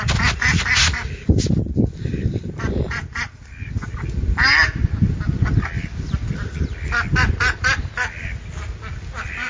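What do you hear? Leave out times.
Ducks quacking again and again in short calls, with wind buffeting the microphone.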